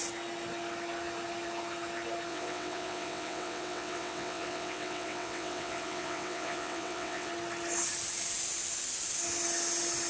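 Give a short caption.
Grizzly 1x30 belt sander running with a steady hum.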